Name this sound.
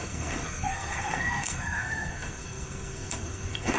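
rooster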